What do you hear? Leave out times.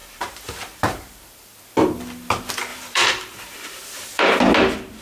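Plywood floor sheet being handled and worked into place on a bus floor frame: an irregular run of wooden knocks, thumps and short scrapes.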